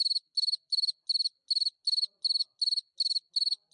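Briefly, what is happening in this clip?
Steady insect chirping, cricket-like: a high pitched chirp repeated in an even, fast rhythm without a break.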